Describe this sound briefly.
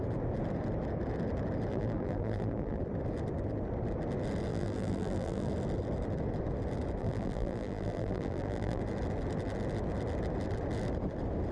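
Motorcycle cruising at steady highway speed: a constant mix of engine hum and wind rush over the microphone, with no change in pace.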